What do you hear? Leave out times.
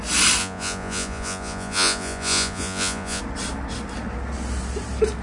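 A woman's stifled laughter: several short breathy snorts and exhales.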